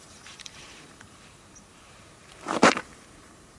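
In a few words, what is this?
revolver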